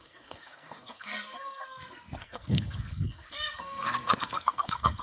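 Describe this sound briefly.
Chickens clucking and calling.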